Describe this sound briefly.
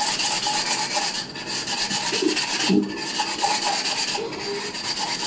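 The cut edge of a green glass wine bottle is rubbed by hand on 400-grit wet-or-dry sandpaper in water.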